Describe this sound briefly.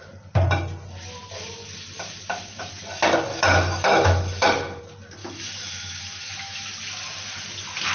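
Kitchen dishes and utensils clattering.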